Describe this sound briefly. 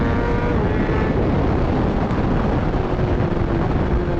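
Superbike engine pulling under hard acceleration, its pitch climbing steadily and dropping back at each upshift, several times over, above a constant rush of wind and road noise.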